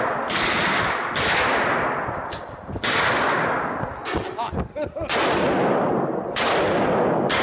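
Gunshots in an indoor shooting range: about eight loud reports at uneven spacing, roughly one a second with a longer gap near the middle, each ringing on in the hall.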